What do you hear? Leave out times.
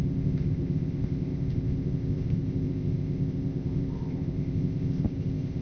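Steady low rumble of jet airliner cabin noise, engines and rushing air heard from inside the passenger cabin, on approach to land with the flaps extended.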